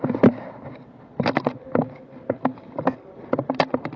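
Irregular sharp clicks and knocks, a few a second, from an airsoft player moving quickly with a rifle.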